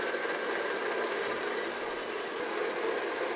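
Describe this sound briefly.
Electric stand mixer running steadily, its flat beater beating cake batter of creamed butter, sugar and eggs in a stainless steel bowl. The motor whine holds steady.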